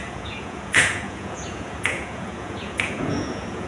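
Five sharp clicks about a second apart, the second one the loudest, over quiet room tone.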